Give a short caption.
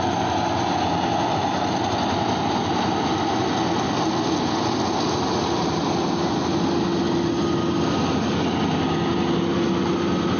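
GAM Ruilong tracked combine harvester running steadily while harvesting rice, a loud continuous engine drone with a steady whine held over it.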